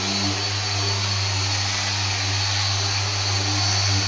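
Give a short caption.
Electric paint polisher running steadily as it works polish into car paint: a constant hum with a thin, high whine above it.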